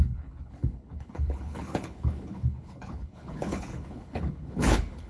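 Curtains being drawn open by hand: the runners scrape along the curtain track in a series of short, uneven pulls, with the fabric rustling and a few soft knocks. The loudest scrape comes about four and a half seconds in.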